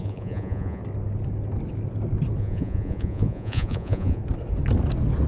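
Wind buffeting the microphone as a steady low rumble, with water splashing as a small fish is swung out of the sea on the line just after the start. Several sharp clicks and knocks follow as the fish and tackle are handled in the kayak, the loudest about three and a half seconds in.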